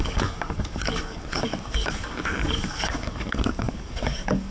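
Scattered light clicks, ticks and rustles of things being handled, a few sharper ticks standing out among them.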